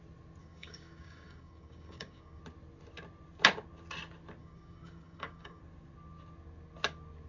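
Light clicks and taps of plastic Play-Doh tubs and pieces being handled on a glass tabletop, with two sharper knocks about three and a half and six and a half seconds in. A faint truck reversing alarm beeps steadily in the background.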